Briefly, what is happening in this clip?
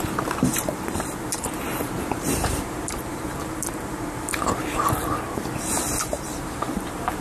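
Close-miked chewing and mouth sounds from eating breakfast food, with many sharp clicks and taps scattered through.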